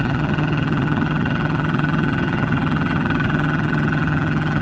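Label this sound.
tractor engine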